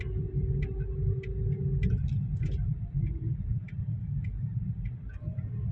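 A car's turn-signal indicator ticking evenly, about three ticks every two seconds, over the low rumble of the engine and road inside the car's cabin.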